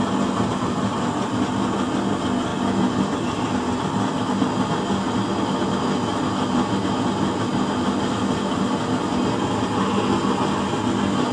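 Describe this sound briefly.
Used-oil burner stove running: a loud, steady hum and rush that stays even throughout.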